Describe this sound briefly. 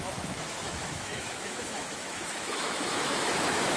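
Small surf waves breaking and washing up on a sandy beach.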